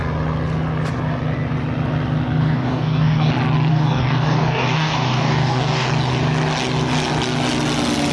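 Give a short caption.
Formation of four propeller-driven piston-engine aircraft making a low pass.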